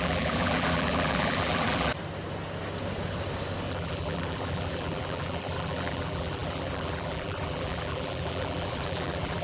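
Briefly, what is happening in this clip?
Boat engines running steadily under way, with water rushing past the hull.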